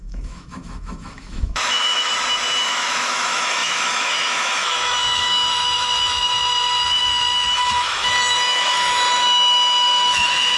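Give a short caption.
Compact trim router with a 1/4-inch straight bit, set to high speed, cutting a pocket into the boat's solid wooden cabin side.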